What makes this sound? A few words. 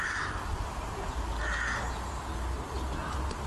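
bird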